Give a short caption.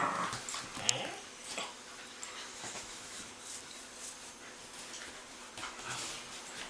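Young dogs playing.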